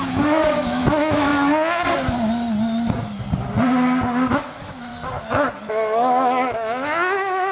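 Rivet Mazda cross-country rally car driven hard on a dirt stage: the engine revs climb and drop back again and again through gear changes. Short sharp cracks come through over the engine.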